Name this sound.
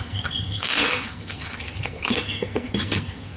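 chewing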